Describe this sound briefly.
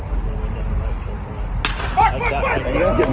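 A low rumble.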